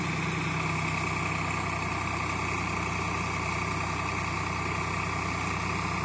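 Tractor's diesel engine running steadily, powering the hydraulics of a tractor-mounted backhoe as it digs soil.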